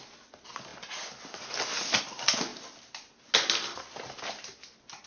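Cardboard box being cut and pulled open by hand: scraping and rustling of cardboard and packing tape, with a few sharp cracks and tears about two to three and a half seconds in.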